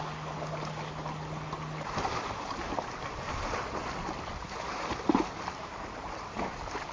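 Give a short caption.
Wind buffeting the microphone and choppy lake water lapping against an aluminium bass boat's hull, with scattered small knocks and splashes.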